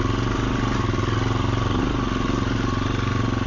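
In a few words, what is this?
dirt bike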